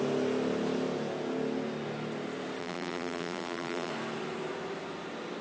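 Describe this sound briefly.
Road traffic noise.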